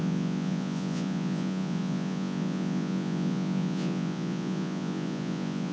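Steady mechanical hum of a running machine, with a low, even drone and a faint hiss that do not change.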